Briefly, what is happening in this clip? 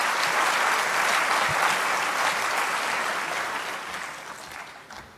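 Audience applauding to welcome a presenter to the stage.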